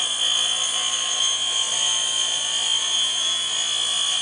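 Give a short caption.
Bench grinder running with a steady hum while an aircraft elevator hinge pin is ground through against the wheel.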